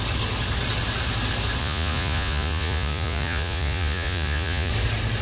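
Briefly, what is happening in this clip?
Tap water spraying steadily onto a plastic cutting board, a constant hiss, over a steady low hum.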